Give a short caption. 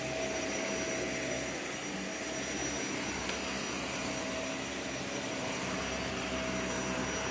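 Dyson vacuum cleaner running steadily over carpet, a continuous motor sound with a steady high whine and a few faint ticks scattered through.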